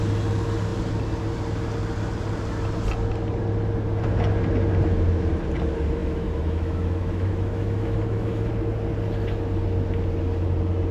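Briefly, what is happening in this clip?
Pond aerator motors running steadily, a low hum with a higher held tone over the rush of churned water.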